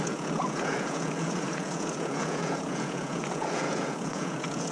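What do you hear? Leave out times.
Supercycle fat-tire mountain bike rolling along wet pavement: a steady hiss from the wide tyres on the damp surface, with a few light clicks.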